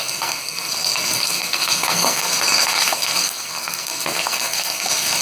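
Finely chopped garlic and a spoonful of soy sauce sizzling in a little hot oil in a non-stick frying pan, stirred with a spatula.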